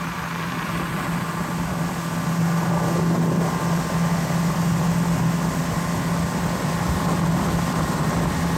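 An engine running steadily, a constant low drone with a noisy rush over it.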